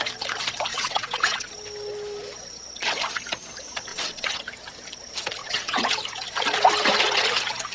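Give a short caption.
Caiman splashing and thrashing in shallow water while snapping at fish, in about ten irregular bursts of splashing, with water dripping and trickling between them. A thin, high, steady tone runs in the background and breaks off now and then.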